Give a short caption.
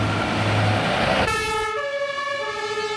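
Emergency vehicles passing on a call.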